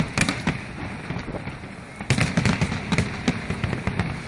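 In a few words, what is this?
fireworks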